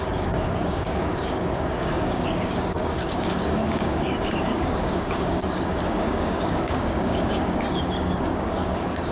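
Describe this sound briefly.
Male zebra finch feeding newly hatched chicks in a wicker nest: scattered light clicks and rustles from the nest and a few faint high chirps, over a steady background hum.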